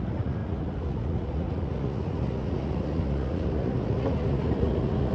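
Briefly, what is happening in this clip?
Tatra T4SU tram approaching and pulling up at a stop: a low rumble of wheels on the rails that grows steadily louder.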